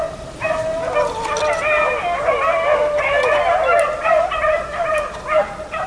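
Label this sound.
beagle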